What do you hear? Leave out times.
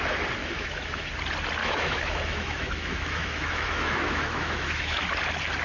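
Sea waves surging and washing in repeated swells of rushing water.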